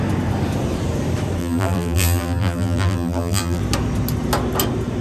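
Diesel semi-truck engine idling with a steady low hum, with a scatter of short sharp clicks and knocks over it from about two seconds in.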